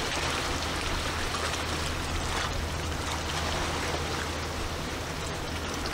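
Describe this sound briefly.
Small waves lapping and splashing at the water's edge in irregular little splashes, over a steady low hum.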